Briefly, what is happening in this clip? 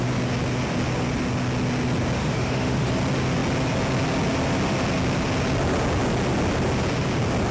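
RC airplane's motor and propeller heard up close from a camera mounted on the plane, running at steady high throttle: a loud, even drone with a rushing noise over it.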